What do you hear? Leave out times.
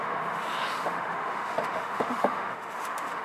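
Looped oil filter wrench straining on a car's oil filter.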